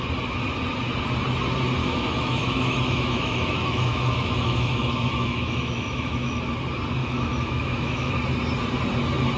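Taiwan Railway EMU800 electric multiple unit departing, rolling slowly past with a steady hum of motors and wheels that grows slightly louder.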